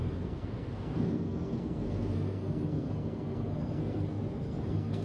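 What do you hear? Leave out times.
Niagara City Cruises tour boat's electric propulsion running with a steady low hum as the boat manoeuvres alongside the dock, over churning water.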